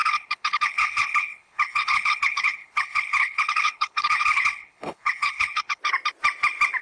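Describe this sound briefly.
Common moorhen calling.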